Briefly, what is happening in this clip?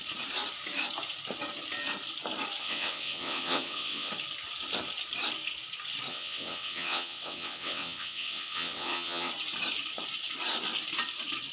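Chopped garlic, scallions and chilies sizzling steadily in melted margarine in a wok.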